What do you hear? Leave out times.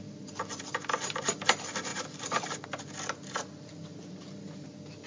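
Socket ratchet clicking in quick runs as the 10mm bolts on the car's front subframe brace are undone.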